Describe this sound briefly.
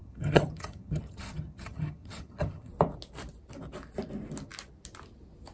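Large kitchen knife cutting through a tray of lemon bars on parchment paper: repeated rough cutting strokes through the crust, with the parchment crinkling. A few sharp knocks.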